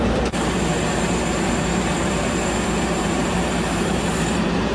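Truck engine running steadily with a low hum, a thin high whine joining about half a second in and stopping about four and a half seconds in.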